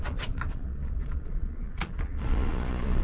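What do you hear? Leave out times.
Scattered knocks, clicks and rubbing of things being handled and set down, over a steady low rumble.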